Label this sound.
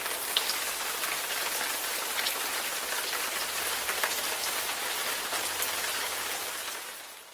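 rain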